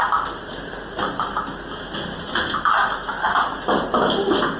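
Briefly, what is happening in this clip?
Irregular plastic clicks and knocks as a small recessed spotlight and its wiring are handled and pushed up into a round hole cut in a drywall ceiling.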